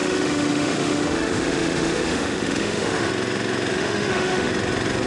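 An engine running steadily, with an even mechanical hum throughout.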